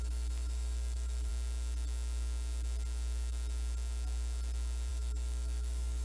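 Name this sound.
mains hum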